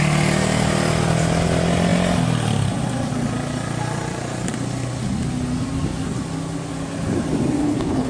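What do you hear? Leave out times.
Honda Vario 2020 scooter's single-cylinder engine running close to the microphone.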